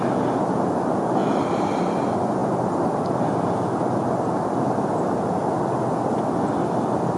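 A steady low rumble with no rhythm and no change in level. A faint, brief high whine shows about one and a half seconds in.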